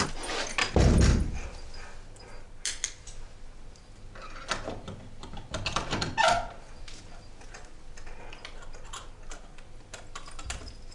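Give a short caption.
A bunch of keys jangling and clicking at a door in scattered rattles.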